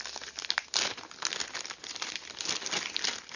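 Clear plastic bag crinkling and rustling as hands open it, in dense, irregular crackles.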